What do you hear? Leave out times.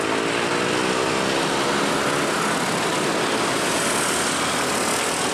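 Road traffic at a level crossing.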